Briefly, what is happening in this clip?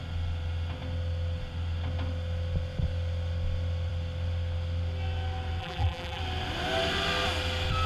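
Cat 236D skid steer loader's diesel engine running steadily with a constant whine, and a few sharp clanks as the machine moves and works its bucket.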